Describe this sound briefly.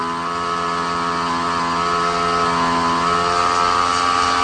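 Small two-stroke bicycle engine, run on hydrogen gas, holding a steady idle.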